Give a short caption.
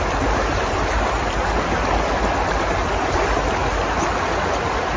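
Steady rushing noise of a river flowing, with wind rumbling on the microphone.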